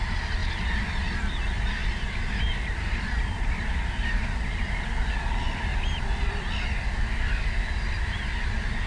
workum: bird sanctuary - the city, the country & me: birds vs. planes
cries of all kinds of birds
the city, the country & me: june 29, 2015
Workum, Netherlands, 29 June 2015, 22:39